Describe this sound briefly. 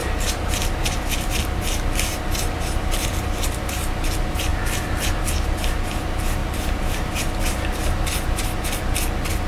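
Paintbrush stroking and dabbing paint onto a sculpted model tree close to the microphone.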